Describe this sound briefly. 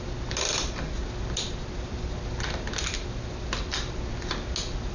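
Ratchet wrench clicking on a bolt on the Farmall Cub engine's cylinder head.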